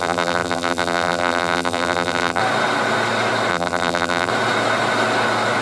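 Sound-equipped HO scale model diesel locomotive running with a steady diesel engine sound as it slowly shoves a cut of hopper cars to uncouple them.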